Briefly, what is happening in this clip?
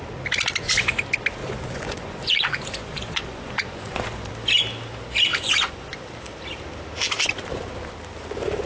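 Budgerigars chirping in short, scattered calls throughout.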